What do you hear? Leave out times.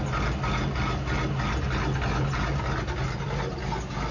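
A 1999 Ford F250's 5.4-litre Triton V8 idling at the tailpipe, the exhaust chugging in an uneven pulse. It is a rough idle, the sign of the engine's misfire.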